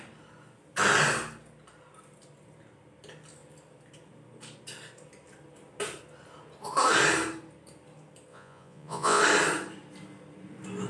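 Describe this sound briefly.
A woman hawking and retching.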